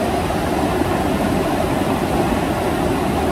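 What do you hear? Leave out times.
Mountain stream rushing over boulders in small cascades: a steady, loud rush of falling water.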